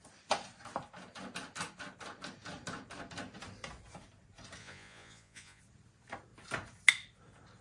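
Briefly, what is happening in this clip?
Hands working the metal drive tray and its screws out of a Macintosh II case: runs of rapid small clicks and rattles.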